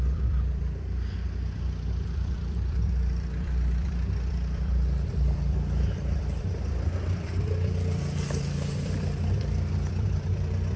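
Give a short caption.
A nearby engine running steadily at an even low pitch.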